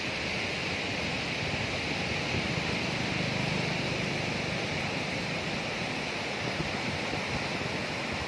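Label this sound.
river water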